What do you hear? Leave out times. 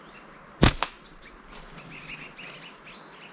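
A slingshot shot.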